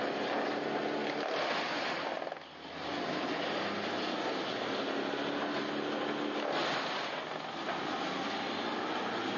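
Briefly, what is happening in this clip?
Bandit 18-inch wood chipper chewing through a large log, with a constant loud grinding and chipping.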